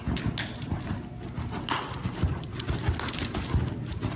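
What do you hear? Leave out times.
Hoofbeats of a ridden horse on an indoor arena's sand footing: soft thuds with irregular sharp clicks.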